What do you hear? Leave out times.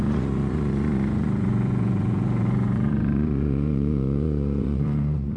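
Motorcycle engine pulling away and accelerating, its pitch rising through the gears and dropping at the shifts.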